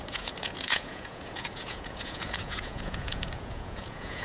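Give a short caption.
Small newly lit campfire of dry twigs crackling.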